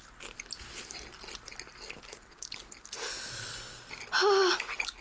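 People chewing mouthfuls of spicy instant ramen noodles, with faint wet clicks of chewing, then a short slurp about three seconds in. Near the end a brief voiced hum from one of the eaters is the loudest sound.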